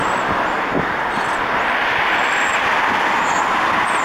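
Steady road-traffic noise from cars passing on the road, mostly tyre noise, growing slightly louder near the end, with faint high chirps above it.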